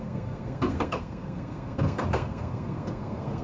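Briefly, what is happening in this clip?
Electric tram running along the track, heard from inside the car.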